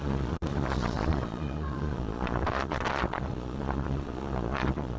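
Strong wind buffeting the phone's microphone on an open ship deck: a loud, continuous rumble with irregular gusts, and a momentary dropout about half a second in.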